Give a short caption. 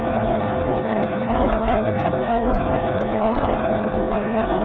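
Electric motor and pusher propeller of an S800 flying-wing model plane, picked up by a camera on the airframe.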